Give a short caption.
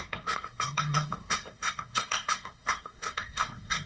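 Chrome hose end being pushed and worked into the metal front inlet of a Gordon Major cylinder vacuum cleaner.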